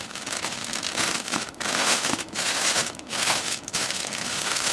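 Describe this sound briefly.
Thin plastic bag crinkling as a folded dress inside it is handled and turned over, in uneven rustling surges.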